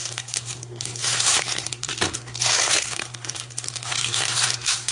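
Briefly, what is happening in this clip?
Foil trading-card pack being torn open and crinkled by hand.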